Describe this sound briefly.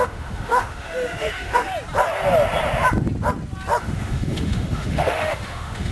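A dog yipping and whining in a string of short, pitched calls, mixed with people's voices, over a steady low rumble of wind on the microphone.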